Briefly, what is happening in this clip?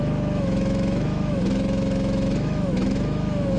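Small engine of a mini excavator running steadily.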